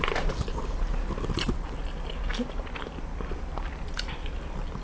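Close-miked chewing and mouth sounds of a person eating a forkful of veggie pasta, with a short falling hum at the start and a few sharp clicks now and then.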